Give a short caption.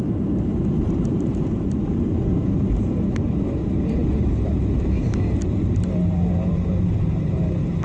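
Jet airliner cabin noise while taxiing after landing: a steady low rumble of the engines and airflow.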